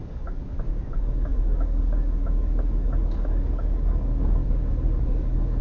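Turn-signal indicator ticking in the cab, about three ticks a second, stopping about four seconds in, over a steady low rumble of engine and road noise.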